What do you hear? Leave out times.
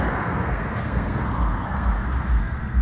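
Road traffic heard from inside a stopped car.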